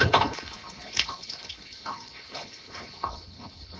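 Elephants feeding on oranges from a truck's load: faint, scattered crunches and rustles, the loudest in the first second or so.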